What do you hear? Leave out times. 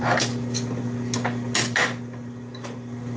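Industrial sewing machine with its motor humming steadily, and scattered clicks and clacks as the vinyl and machine are handled.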